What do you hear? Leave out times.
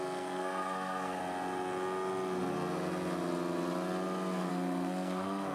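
3W 56iB2 twin-cylinder gasoline engine of a large RC aerobatic plane running continuously, its note swinging up and down as the throttle is worked through a nose-up hover. The engine has been freshly tuned and runs smoothly.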